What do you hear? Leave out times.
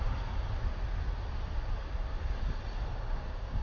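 Jet engines of a Delta narrow-body airliner at takeoff thrust during its takeoff roll: a deep, steady rumble that slowly fades as the plane moves away down the runway.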